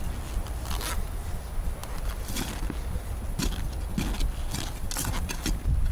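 Small spade stabbing and scraping into earth while digging a narrow hole, a run of short gritty strokes, about eight of them, coming closer together in the second half.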